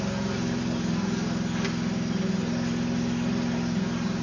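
An engine running steadily at an even speed, its fast firing pulses unbroken throughout.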